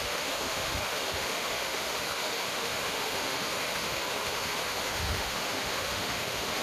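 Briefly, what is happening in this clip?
Small waterfall pouring over stone ledges into a pool: steady rushing, splashing water.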